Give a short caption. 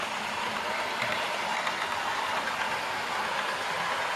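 Model trains running on a layout's track.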